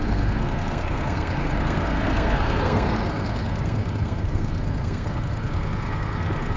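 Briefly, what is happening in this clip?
Night ambience of insects chirring steadily in a high, finely pulsing band.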